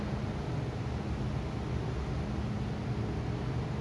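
MTR M-Train electric multiple unit moving slowly alongside a station platform, heard from inside the car: a steady rumble of wheels and running gear with a low hum.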